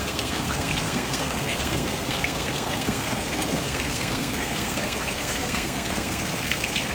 Soundscapes > Nature
Autumn downpour log-cabin Axelfors part 1
Autumn downpour on the wood terrace at log-cabin deep in the forest just outside Axelfors Sweden. Stream-flow. Close to motorway. On a windy day. Original field-recording.
Autumn, backwoods, downpour, field-recording, forest, log-cabin, nature, rain, rainstorm, rooftop, Scandinavia, Sweden, torrent, wilderness, windy, woodlands